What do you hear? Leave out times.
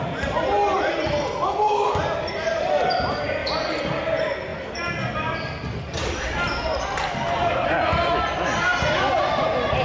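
A basketball being dribbled and bounced on a hardwood gym floor during play, the thuds echoing in the large hall, amid shouting voices of players and spectators.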